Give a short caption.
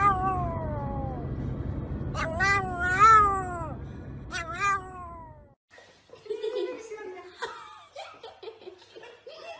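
Pomeranian howling in a car: four long howls, each sliding down in pitch, over the steady low rumble of the car on the road.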